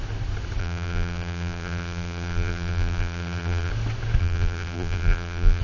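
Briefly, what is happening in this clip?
2014 Jeep Wrangler Rubicon driving slowly over a dirt track, its engine and tyres making a steady low rumble.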